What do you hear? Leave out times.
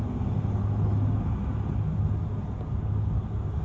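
Air ambulance helicopter running close by as it sets down in the field: a steady low rumble with a constant hum.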